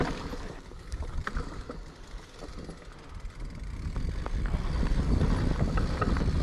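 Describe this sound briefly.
Mountain bike rolling fast down a dirt forest trail.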